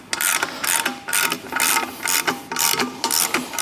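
Hand ratchet clicking in repeated strokes, about two or three a second, while bolts on the engine and transmission assembly are wound in.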